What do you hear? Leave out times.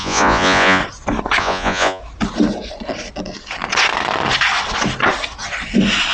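Pages of a large softcover book being turned one after another.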